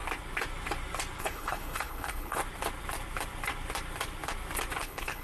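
A deck of tarot cards being shuffled by hand: a run of quick, irregular clicks and slaps of cards against each other, several a second.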